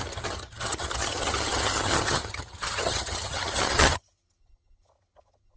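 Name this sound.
rustling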